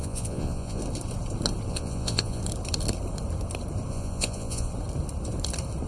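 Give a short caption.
Wood fire crackling: frequent sharp pops and snaps over a steady low rumble.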